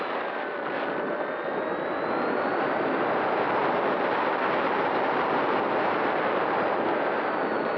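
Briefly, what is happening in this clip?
Wind rush and motor and propeller whine picked up by a camera riding on a homemade foam RC plane in flight.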